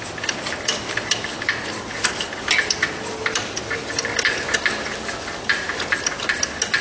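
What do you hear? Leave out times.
Ratchet wrench clicking in short, irregular runs as it loosens the engine-mount and engine-to-gearbox bolts.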